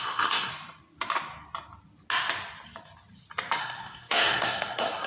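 Hard plastic clicks and knocks, several in an irregular series about a second apart, as a Hikvision fingerprint time-attendance terminal's casing is handled and pushed onto its mounting plate.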